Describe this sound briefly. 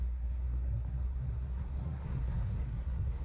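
Steady drone of a Piper Warrior II's four-cylinder Lycoming engine and propeller, heard from inside the cabin in flight.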